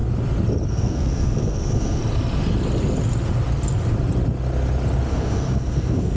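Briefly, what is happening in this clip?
Motorcycle engine running steadily as the bike moves from a crawl up to road speed, with a constant low drone and road and wind noise.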